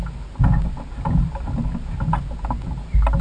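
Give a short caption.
Sea water slapping and sloshing against a kayak's hulls under a steady low rumble, with frequent short knocks and splashes, including a hooked jack splashing at the surface beside the hull.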